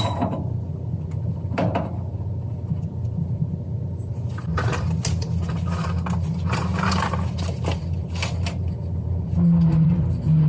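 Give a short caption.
Air impact wrench hammering on a fitting on a truck axle's steering knuckle.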